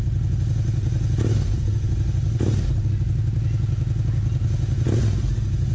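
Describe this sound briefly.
Suzuki SV650 V-twin idling steadily through a Yoshimura Alpha slip-on exhaust.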